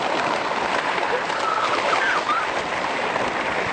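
Steady loud rushing noise from moving along the street: wind buffeting the camera microphone and wheels rolling over asphalt.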